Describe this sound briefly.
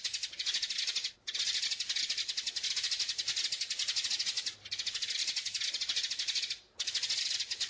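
House sparrows chirping.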